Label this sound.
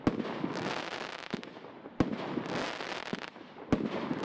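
fireworks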